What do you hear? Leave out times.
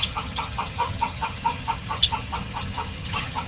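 Garlic, ginger and onion sizzling in hot oil in a wok, with a metal ladle scraping and clinking on the pan as it stirs.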